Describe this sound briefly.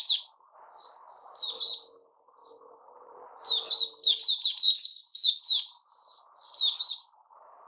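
Caged white-eye chirping.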